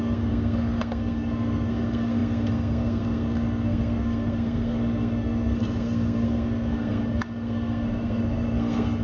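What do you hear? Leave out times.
Air conditioner running with a loud, steady hum, the main sound throughout, with faint clicks and smacks of hand-eating and chewing over it.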